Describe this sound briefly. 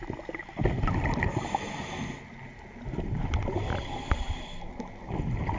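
Scuba diver breathing underwater through a regulator.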